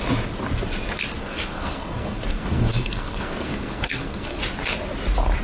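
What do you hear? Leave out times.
Close-miked chewing of rice eaten by hand, with frequent sharp, wet mouth clicks and smacks and soft low thuds throughout.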